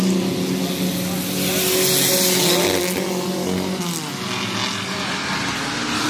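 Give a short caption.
Several mini-truck race engines running hard around the oval together, their pitches rising and falling as the trucks pass and accelerate.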